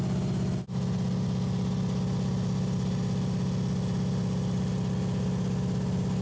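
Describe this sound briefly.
Steady drone of a small high-wing plane's piston engine and propeller, heard from inside the cabin in level cruising flight.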